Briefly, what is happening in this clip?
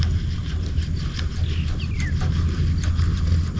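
Low wind rumble on the microphone.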